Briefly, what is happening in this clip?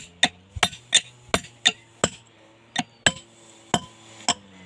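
Hand hammer striking a steel chisel set in a crack in a stone slab.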